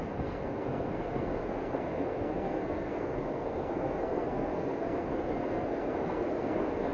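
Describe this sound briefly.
R62A New York City subway train running: a steady rail rumble.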